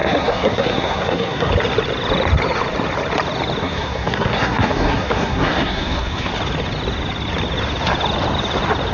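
An insect trilling steadily at a high pitch, breaking off for about a second midway, over soft rustling and a few light knocks of footsteps through the grass.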